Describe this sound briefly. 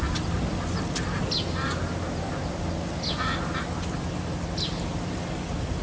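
Kubota L4508's four-cylinder diesel engine running steadily at a distance as the tractor tills the wet paddy on cage wheels.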